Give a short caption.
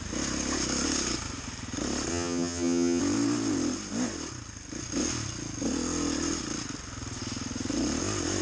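Dirt bike engine running hard under racing throttle, revving up and easing off again and again.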